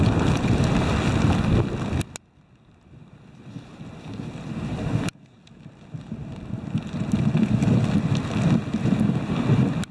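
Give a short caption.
Steady rushing noise of a dog sled gliding over snow: wind buffeting the microphone over the hiss of the runners. It cuts off abruptly and starts again several times.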